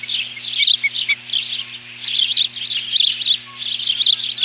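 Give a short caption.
Osprey alarm calling at the nest.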